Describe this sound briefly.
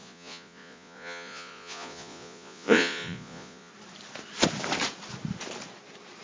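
Breathy, wheezing exhalations.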